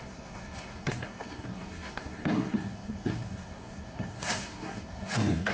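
Scattered knocks and thumps as an actor handles props on a stage, the loudest a single thud nearly two and a half seconds in, with a brief rustle and a couple more knocks near the end.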